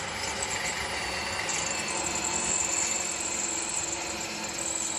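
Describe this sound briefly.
Cordless drill boring holes in steel frame tubing for rosette welds.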